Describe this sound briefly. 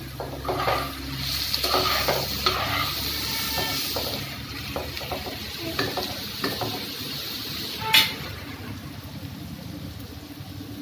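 Sliced onions, green chillies and curry leaves sizzling in oil in a non-stick kadai, stirred with a spatula that scrapes and clicks against the pan.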